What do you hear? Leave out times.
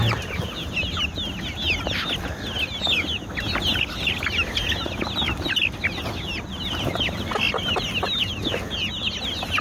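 A pen of young chickens peeping and clucking nonstop, many high, falling cheeps overlapping. A few sharp knocks stand out along the way.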